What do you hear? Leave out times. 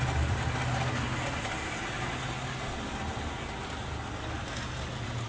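Model steam locomotive running laps on a small circle of track.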